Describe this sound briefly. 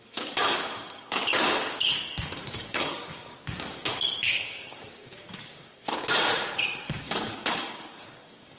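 Squash rally.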